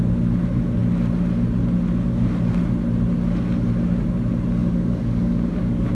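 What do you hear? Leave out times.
A steady low hum made of several even tones.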